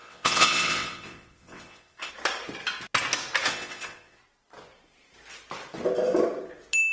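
Metal clanks and clatter as a folding workbench with a steel frame is opened out and its top set in place, with a sharp click about three seconds in. A bright, steady ding starts near the end.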